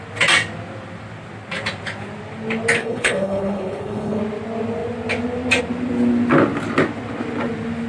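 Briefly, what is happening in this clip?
Scattered sharp clicks and clacks of hard plastic as the treadmill and its parts are handled, about eight in all.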